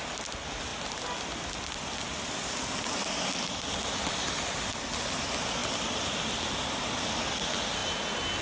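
Steady rain, with cars driving past on the wet road and their tyres hissing through the water.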